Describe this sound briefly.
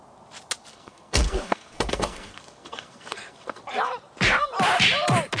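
A scuffle.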